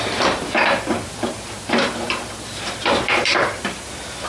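Irregular clicks and light knocks of hand tools and car parts being handled, several in a row with short gaps between.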